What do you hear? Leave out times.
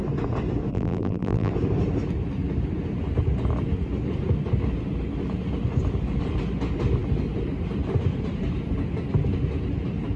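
R142 subway car running at speed on elevated track, heard from inside the car: a steady rumble with the wheels clicking irregularly over the rails.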